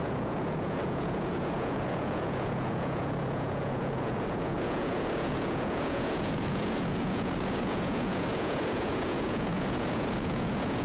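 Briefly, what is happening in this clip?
Husqvarna Vitpilen 701's single-cylinder engine running at road speed, mixed with heavy wind noise on the microphone.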